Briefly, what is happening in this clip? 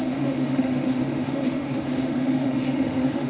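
Sliced onions sizzling in hot oil in a stainless steel pot, stirred with a wooden spatula.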